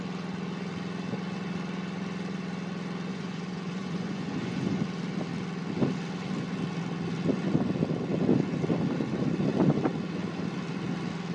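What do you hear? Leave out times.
Engine of a homemade helicopter running at a steady speed, a constant hum, while its main rotor turns.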